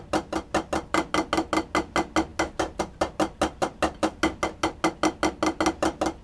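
Drumsticks playing a steady, even stream of single strokes on a practice pad, about five strikes a second, each stroke about as loud as the last.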